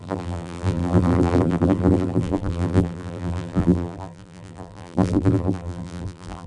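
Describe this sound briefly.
Ice cubes poured from a plastic bag into a cooler.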